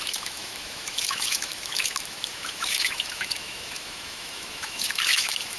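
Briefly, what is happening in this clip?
A puppy stepping and pawing in shallow water in an inflatable paddling pool.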